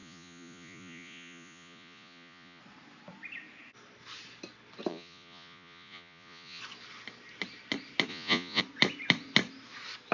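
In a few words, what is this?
hammer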